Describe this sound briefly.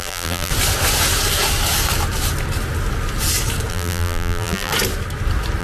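Bubble wrap and plastic bags rustling and crinkling as they are handled and pulled back, with irregular sharp crackles and scrapes over a steady low hum.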